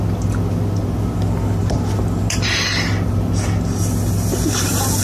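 A person drinking from a cup. About two seconds in there are two small clicks half a second apart as the cup is handled, and a breathy hiss comes near the end. A steady low hum runs underneath.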